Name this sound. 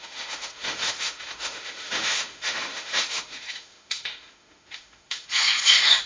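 power tool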